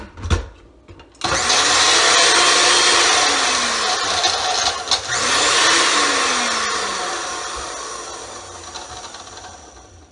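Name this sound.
blender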